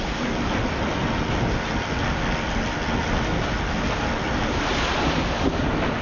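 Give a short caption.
Steady wind buffeting the microphone over the rush of open-ocean waves around a sailing catamaran under way.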